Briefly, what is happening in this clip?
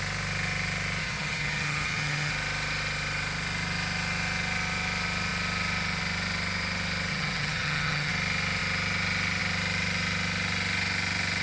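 Valpadana walk-behind tiller's 8 hp, 359 cc Lombardini engine running steadily while tilling. Its pitch shifts slightly a few times as the load changes.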